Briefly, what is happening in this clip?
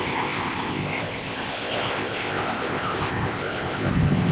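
Floodwater rushing, a steady loud rush of water.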